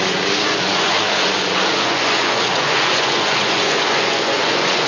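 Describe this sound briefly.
A pack of dirt-track race cars running laps, several engines sounding at once, their pitch repeatedly rising and falling as the cars pass and come off the turns.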